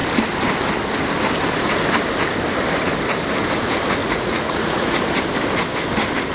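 Gravel rattling and clicking inside a Gold Fever bucket classifier as the stacked plastic buckets are shaken, sifting the gravel through a screen. Behind it, the steady rush of a creek.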